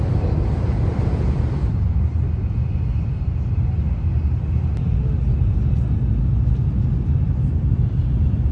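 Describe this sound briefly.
Steady low rumble of an N700A Shinkansen bullet train running, heard from inside the passenger cabin.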